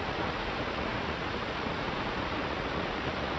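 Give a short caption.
5-inch FPV quadcopter's motors and propellers, recorded by the onboard camera's own microphone: a loud, steady rushing noise of prop wash with a faint steady whine underneath.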